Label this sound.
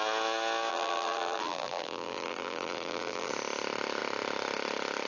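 RC motorbike engine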